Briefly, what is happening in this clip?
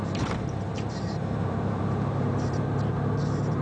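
Diesel engine of a Den Oudsten Alliance B96 City bus idling steadily.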